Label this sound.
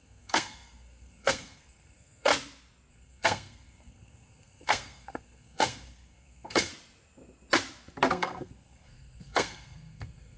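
tool blows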